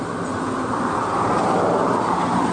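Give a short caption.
Heavy diesel container trucks passing close by one after another, engines running and tyres rolling on the road. Each grows louder and fades as it goes by.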